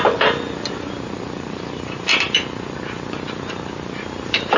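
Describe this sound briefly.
Scattered small metal clicks, taps and clinks of hand assembly: bolts being fitted by hand through the cast base of a hydraulic bottle jack onto a steel shop-press frame.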